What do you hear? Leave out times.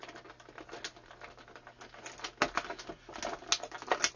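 Plastic packaging of a wrestling action figure being handled and pulled open.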